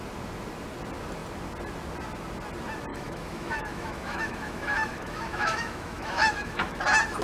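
Geese honking, a run of short repeated calls that starts about four seconds in and grows louder toward the end.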